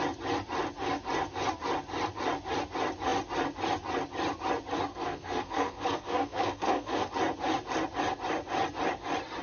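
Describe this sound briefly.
A 1 mm steel sheet being rolled back and forth between the upper wheel and the lower anvil of a benchtop English wheel: a fast, even, rubbing rhythm as the panel is stretched into shape.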